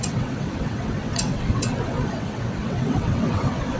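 A few faint computer mouse clicks, three in the first two seconds and one more near the end, over quiet room tone.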